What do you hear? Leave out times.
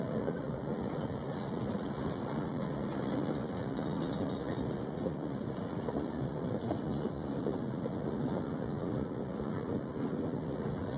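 Freight cars rolling past at close range: the steady noise of steel wheels running on the rails, with occasional clicks standing out.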